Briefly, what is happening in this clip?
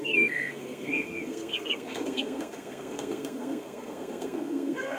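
Small birds twittering in two bursts of quick chirps over continuous low cooing.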